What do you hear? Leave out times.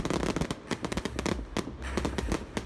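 Aerial fireworks bursting overhead: a dense, rapid string of bangs and crackles over a low rumble.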